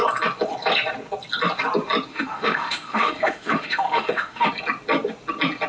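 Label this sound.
chewing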